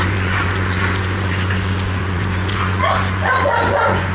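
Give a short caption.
Dog vocalizing during rough play.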